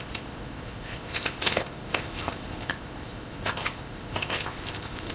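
Small plastic RC transmission parts clicking and rattling as they are handled and set down on the workbench, with a clear plastic parts bag rustling. The taps come in scattered little clusters.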